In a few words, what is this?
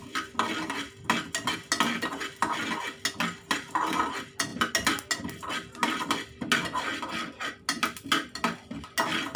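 spoon and pot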